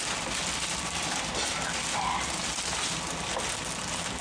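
Cellophane wrapping on an Easter basket crinkling and rustling as it is handled and pulled open, with scattered sharp crackles.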